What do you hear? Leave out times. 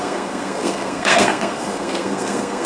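Kitchen handling sounds: a knife cutting into and tapping a plastic tofu tub on a plastic cutting board, with scattered sharp clicks and knocks, over a steady low hum.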